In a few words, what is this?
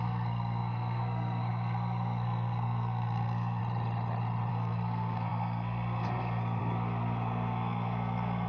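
tractor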